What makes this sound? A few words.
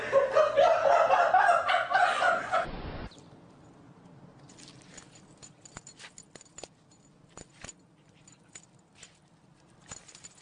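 laughter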